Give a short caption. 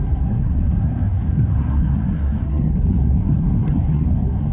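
Interior running noise of a 700 series Shinkansen at speed: a steady low rumble heard inside the passenger cabin.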